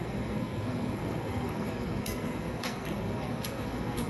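A metal fork clicking against a dinner plate three times in the second half, over a steady low hum.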